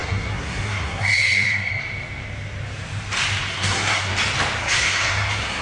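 A whistle blows once, a short steady tone about a second in. From about three seconds in, hockey skates scrape and sticks clack on the ice, over a steady low hum.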